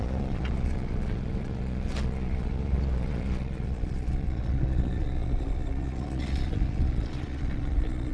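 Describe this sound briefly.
Small fishing boat's engine running with a steady low rumble, with a few sharp clicks and knocks as the netted crab traps are handled on deck.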